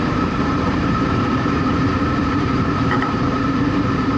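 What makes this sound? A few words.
race car engine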